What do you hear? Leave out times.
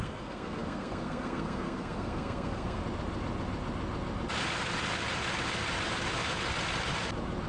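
Chevrolet Trailblazer engine idling, heard from inside the cab, just after firing up on a makeshift bucket fuel system. It has sat for about eight years and is on old recycled gasoline, and it runs a little rough.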